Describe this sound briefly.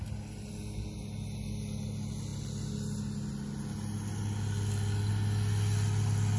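Engine of a riding lawn mower running at a steady speed with a constant low hum.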